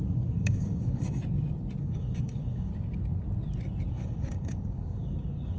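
A steady low rumble, with light clicks and short scrapes scattered through it, as a knife works on a mahi being cut for skinning and filleting.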